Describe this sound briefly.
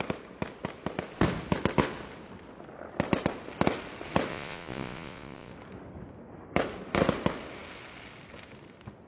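Aerial fireworks going off: a near-continuous barrage of sharp bangs and crackles.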